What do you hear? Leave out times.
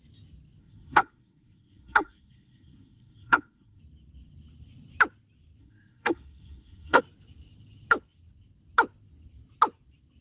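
Watercock (Gallicrex cinerea) giving its repeated 'keb' call.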